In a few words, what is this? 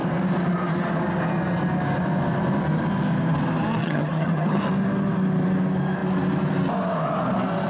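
race car engine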